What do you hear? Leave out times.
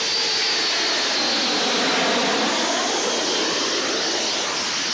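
Military jet aircraft engines: a loud whistling roar, with a whine that falls in pitch as a jet passes close.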